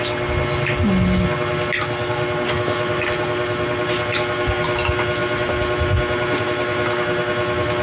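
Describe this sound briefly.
Close-up eating sounds of people eating with their hands: scattered chewing and lip-smacking clicks and small soft thumps, over a steady electrical hum.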